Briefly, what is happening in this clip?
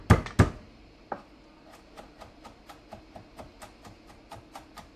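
Chef's knife chopping onion on a wooden cutting board.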